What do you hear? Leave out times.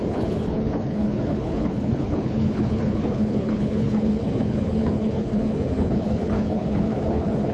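Wheat pouring from a gravity grain wagon's chute through a steel grate into a grain pit, over the steady hum of farm machinery running.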